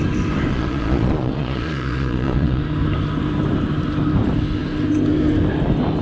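Steady low drone of a motorboat engine offshore, under rough wind noise on the microphone.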